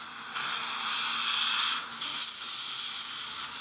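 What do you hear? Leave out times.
Dental saliva ejector suction hissing steadily in the mouth.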